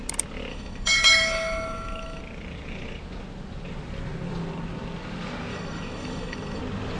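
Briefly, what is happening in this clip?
Steady wind and road noise from a moving bicycle ride on a street.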